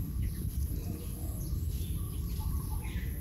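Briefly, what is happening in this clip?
Outdoor ambience: scattered short bird chirps over a steady low rumble, with a faint steady high-pitched whine running underneath.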